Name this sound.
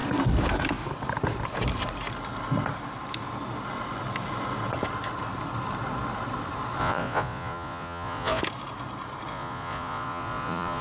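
dog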